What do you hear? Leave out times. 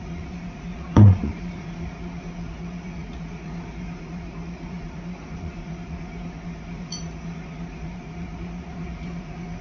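Glass sauce bottle handled over a plate.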